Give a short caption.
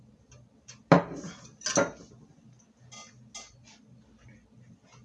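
Metal kitchen utensils knocking and clinking against a stainless steel mixing bowl.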